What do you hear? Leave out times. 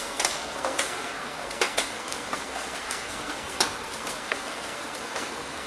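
Steady rain falling: an even hiss.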